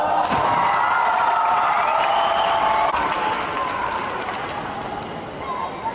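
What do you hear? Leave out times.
Spectators cheering and shouting in high voices, in two bursts.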